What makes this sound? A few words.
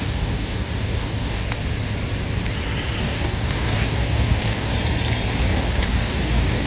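outdoor ambience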